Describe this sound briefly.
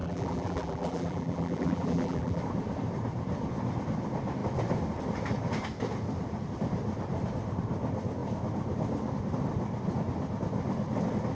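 LHB passenger coach running at speed, heard from an open coach doorway. A steady rumble and rush of wheels on rail, with occasional clacks over rail joints.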